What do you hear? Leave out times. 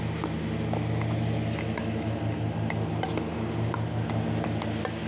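Pickleball paddles hitting plastic balls.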